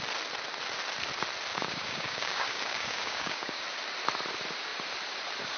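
Light rain falling on pond water: a steady hiss of many small drop ticks, with a couple of sharper clicks about one and a half and four seconds in.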